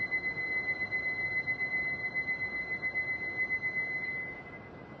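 Station platform departure bell ringing before a Shinkansen departs: one steady high ring with a fast pulse, stopping about three and a half seconds in and dying away.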